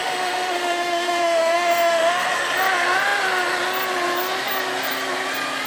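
Radio-controlled model truck's motor and drivetrain whining as it tows a loaded trailer across grass, the pitch wavering with the throttle and loudest about one and a half to two and a half seconds in.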